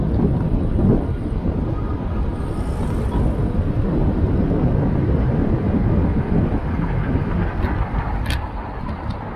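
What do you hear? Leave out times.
Wind buffeting a moving camera's microphone over steady road and traffic noise while riding along a street.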